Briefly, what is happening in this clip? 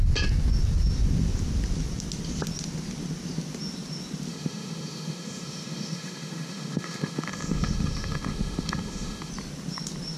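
Oil heating in a steel wok over a crackling wood fire.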